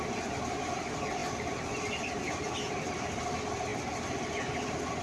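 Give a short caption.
A large flock of 18-day-old broiler chickens peeping and chirping all through, over a steady machine hum in the broiler house.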